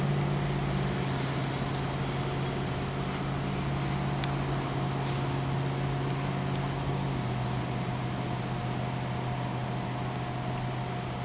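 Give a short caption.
Motor vehicle engine running steadily, its hum shifting in pitch in steps several times.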